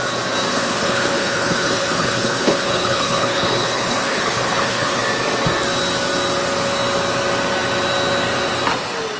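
Bosch vacuum with its freshly repaired Wessel Werk EBK280 power nozzle running with a steady whine. Near the end it is switched off with a click, and the motor winds down with a falling pitch.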